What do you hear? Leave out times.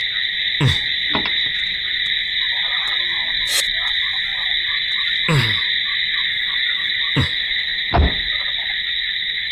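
Steady high-pitched drone of night insects, broken by a few short sharp sounds.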